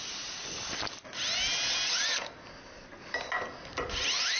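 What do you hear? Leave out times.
Cordless drill boring holes in a steel trailer frame.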